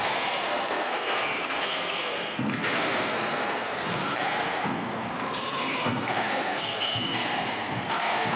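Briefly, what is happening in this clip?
Squash rally: the ball repeatedly struck by rackets and smacking off the court walls, with court shoes squeaking on the wooden floor, over a steady murmur of voices in the hall.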